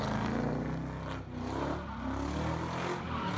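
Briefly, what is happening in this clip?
Cars doing donuts and slides, with engines revving up and down over and over and tyres squealing and skidding.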